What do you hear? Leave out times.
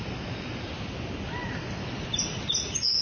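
Birds chirping over a steady outdoor hiss.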